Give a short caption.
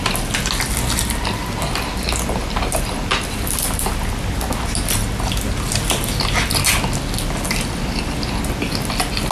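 Close-miked chewing and wet, smacking mouth sounds, with small sticky clicks as fingers tear meat from a honey-glazed rotisserie chicken.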